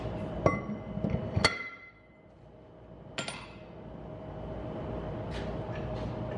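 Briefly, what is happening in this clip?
Blacksmith's hand hammer striking red-hot steel on an anvil, each blow ringing.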